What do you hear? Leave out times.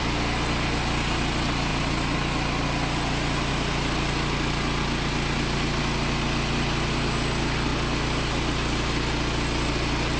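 Kohler petrol engine on a Woodland Mills HM130 bandsaw mill running at a steady speed.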